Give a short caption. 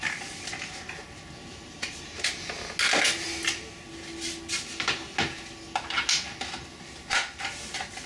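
Two-part 3D-printed ABS mould being handled and its alignment pins worked out: irregular plastic clicks, taps and short scrapes, with a few sharper knocks scattered through.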